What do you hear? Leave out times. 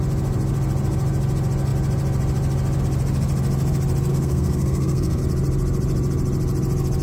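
Robinson R44 helicopter heard from inside the cabin, its piston engine and rotors making a steady, loud low drone as it lifts off and climbs.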